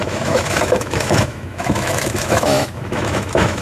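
Handling noise: scattered light clicks and plastic rustling.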